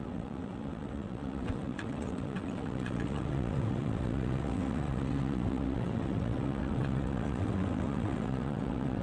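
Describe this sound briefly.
Car cabin noise while driving: steady engine hum and tyre and road rumble.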